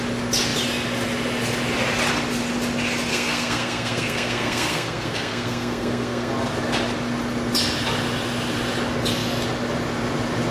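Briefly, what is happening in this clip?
Liquid bottling line running: a steady machine hum over a constant clatter, with small knocks as bottles jostle on the rotary accumulation table.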